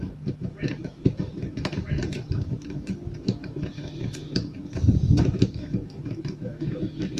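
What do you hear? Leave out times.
A lock pick raking a brass pin-tumbler lock cylinder: rapid, irregular metal clicking and scraping as the rake is scrubbed in and out over the pins.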